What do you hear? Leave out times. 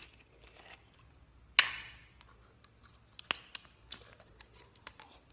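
Crystal mud slime squeezed out of a soft plastic tube by hand: irregular squelches and crackles.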